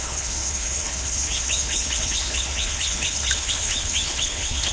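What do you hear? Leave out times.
Steady high-pitched buzz of a cicada chorus.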